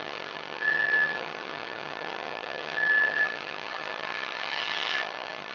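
Vacuum cleaner (hoover) running steadily, with two short, level whistles at the same pitch about two seconds apart, and a brief swell of hiss about five seconds in.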